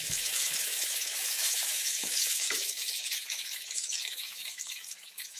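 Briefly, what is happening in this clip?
Hot oil in a cast-iron skillet sizzling and crackling as a flour-coated chicken breast is laid in to fry.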